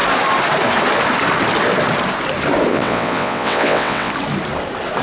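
Water lapping and splashing in small irregular slaps, slowly fading down.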